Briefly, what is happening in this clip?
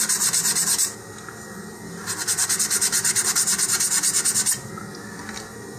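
100-grit sandpaper rubbed by hand around the edge of a cardboard centering ring, beveling it.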